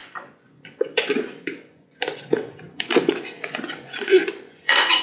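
A utensil stirring and scraping through potato salad in a glass mixing bowl: irregular wet clicks and scrapes with short pauses, and a sharper knock about five seconds in.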